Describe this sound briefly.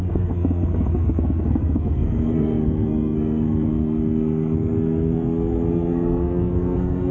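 Triumph Speed Triple's inline three-cylinder engine running steadily under way.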